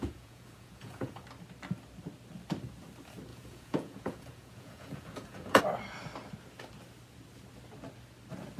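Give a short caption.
Cloth wiping and rubbing over the plastic housing of a Bernina 6100 upright vacuum cleaner.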